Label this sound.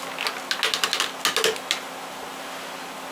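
stick blender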